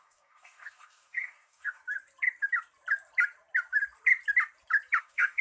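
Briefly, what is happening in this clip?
Yellow-vented bulbul singing.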